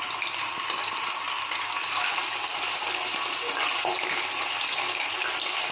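Paneer cubes sizzling in hot oil in a kadhai as they fry: a steady hiss with many small crackles.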